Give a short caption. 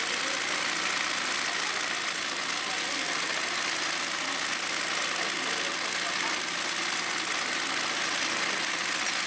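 Industrial zigzag sewing machine running fast and steadily as it stitches yokofuri (side-swing) embroidery, filling in a design.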